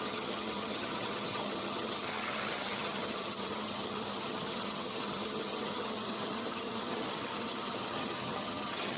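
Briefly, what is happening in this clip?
Robotic arc welding of a flange onto a long steel tube: a steady hissing arc noise from the welding torch, with a steady hum of workshop machinery under it.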